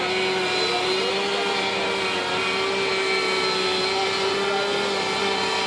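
An engine running at a steady high speed, a loud constant drone with a held whine.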